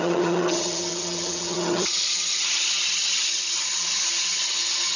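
CNC plasma cutter torch piercing and cutting 3/8-inch 316 stainless steel plate: a hiss starts over a steady hum about a second in, shifts about two seconds in, and then runs as a steady hiss while the arc cuts.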